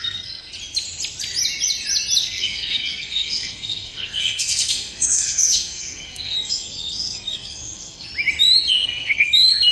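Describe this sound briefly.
A chorus of small birds chirping and singing, with many short, high calls and trills overlapping and swelling and fading in loudness.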